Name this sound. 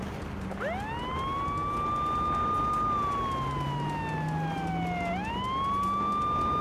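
police siren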